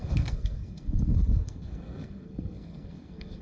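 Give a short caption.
Handling noise close to the microphone as hands work a fish and fishing tackle: irregular clicks and knocks over a low rumble.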